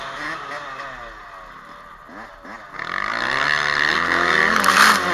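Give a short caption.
Yamaha YZ125 two-stroke dirt bike engine with an HGS expansion-chamber exhaust, heard from on board, revving up and down repeatedly as the throttle is worked along a sandy trail.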